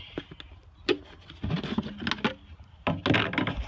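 Clicks, knocks and rattles of hands working the ATV's plastic air box, unclipping and lifting its lid. The loudest clatter comes about three seconds in.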